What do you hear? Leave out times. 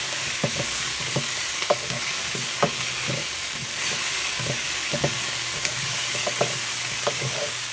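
Chunks of red potato, carrot and onion sizzling in a frying pan while a wooden spoon stirs them, with frequent irregular clacks of the spoon and the vegetables knocking against the pan over a steady hiss.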